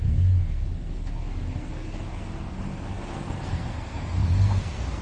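Street traffic: cars, including a minivan, driving past with a steady low rumble. The rumble swells louder twice, about half a second in and near the end.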